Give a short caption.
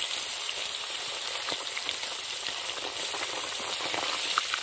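Masala-coated fish frying in hot oil in a kadai.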